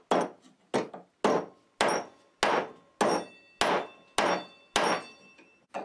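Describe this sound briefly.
Hand hacksaw cutting through flat steel held in a bench vise.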